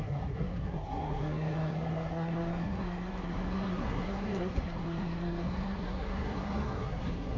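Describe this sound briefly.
Mitsubishi Lancer Evo 6's turbocharged 2.0-litre four-cylinder engine, heard from inside the cabin, driven hard at rally pace. Its pitch climbs and drops back several times as the driver shifts gears.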